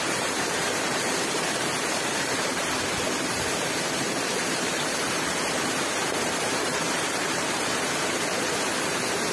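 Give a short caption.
Steady rush of water pouring over a small rocky waterfall into a creek.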